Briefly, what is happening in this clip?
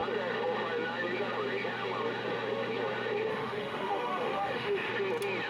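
Voices of other stations coming through a CB radio's speaker, thin and garbled.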